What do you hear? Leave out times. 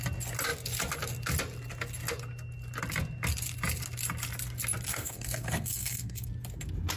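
A ring of metal keys jangling and clicking irregularly as it is handled, over a steady low hum.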